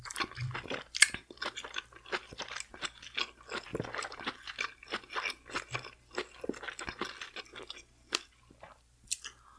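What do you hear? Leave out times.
Close-miked chewing and mouth smacking as king crab meat dipped in thick creamy sauce is eaten, in dense, irregular clicks throughout. A steady low hum runs underneath.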